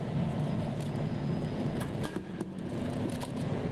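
Snack vending machine running with a steady low hum, with a few short clicks and knocks a couple of seconds in as it dispenses a snack.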